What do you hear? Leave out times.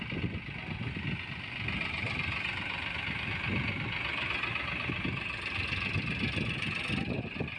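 Farmtrac tractor's diesel engine running steadily under load as it pulls a fully loaded trolley.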